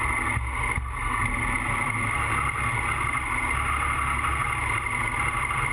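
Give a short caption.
Rally car engine heard from an onboard camera, running at a steady loud note while the car stands.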